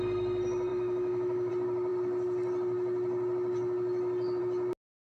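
The final held chord of a karaoke backing track, ringing as one steady, unwavering note with fainter tones above it, then cut off abruptly about five seconds in.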